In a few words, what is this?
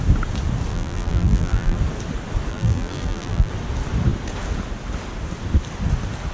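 wind noise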